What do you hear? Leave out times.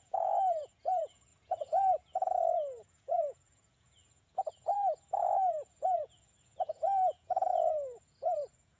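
Spotted dove calling.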